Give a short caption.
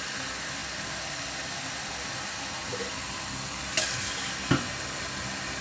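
Kitchen faucet running steadily into a glass jar.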